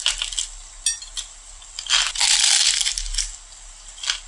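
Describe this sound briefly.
Crusty toasted sandwich bread crackling as it is torn apart by hand, in three crunchy bursts; the first is the longest and the last is short.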